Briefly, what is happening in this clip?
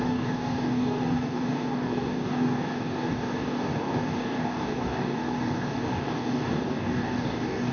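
Diesel engine of a tanker truck bogged in deep mud, running steadily.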